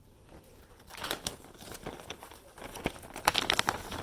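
Clear plastic bag crinkling and rustling as it is handled, in short irregular crackles that grow busier near the end.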